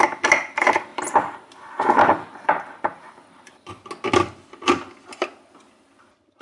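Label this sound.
blender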